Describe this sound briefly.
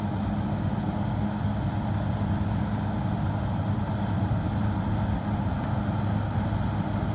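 Engine of a mobile brick-laying machine running steadily, a constant low hum without change in pitch.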